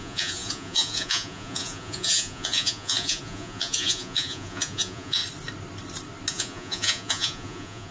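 Steel spoon scraping and knocking ground soybean out of a stainless steel mixer-grinder jar onto a plate: a run of irregular metal-on-metal clinks and scrapes.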